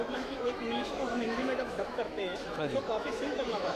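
Background chatter: several people talking at once, no single voice standing out.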